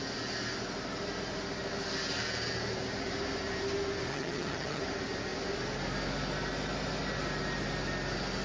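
1974 Ford F-250 pickup's 4.9-litre straight-six engine running at low speed as the truck pulls slowly forward, a steady hum that grows a little louder about six seconds in as it comes closer.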